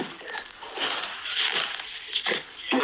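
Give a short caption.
A person's voice without clear words.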